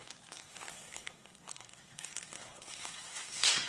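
Plastic bubble wrap being handled, with faint crinkling and small crackles, then one sharp pop of a bubble bursting about three and a half seconds in.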